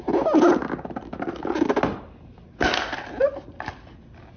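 Hard white plastic travel bowl being handled, with rubbing and scraping in the first two seconds, then one sharp snap a little under three seconds in as the lid is pulled off the bowl.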